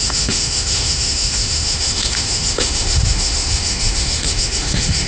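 Insects chirring steadily, with a few faint sharp clicks and taps of wooden arrows against a short bundle bow as an arrow is pulled from those held on the bow and nocked.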